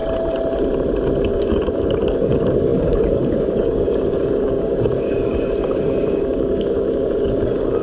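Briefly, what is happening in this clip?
Muffled underwater ambience picked up by a camera below the surface: a steady low rush of water noise with a faint steady hum in it.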